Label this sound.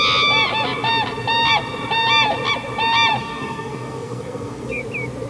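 crane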